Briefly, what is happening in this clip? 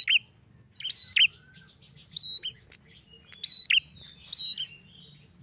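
Caged prenjak singing energetically.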